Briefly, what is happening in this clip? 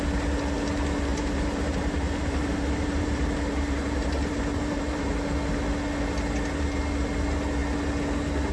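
Excavator engine running steadily, with a constant low rumble and a steady hum.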